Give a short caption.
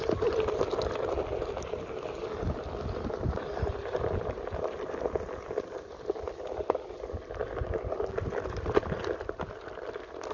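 Onewheel electric board ridden fast along a trail covered in dry leaves: the tyre crackles continuously over leaves and twigs under a steady hum, with scattered bumps.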